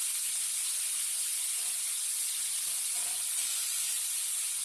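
Eggplant, onion and tomato frying in an aluminium kadai: a steady sizzling hiss, with a low hum pulsing a few times a second underneath.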